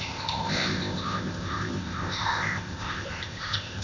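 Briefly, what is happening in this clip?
Outdoor bird calls: runs of short, high, quick chirps repeated many times, with a few lower wavering calls, over a faint low rumble.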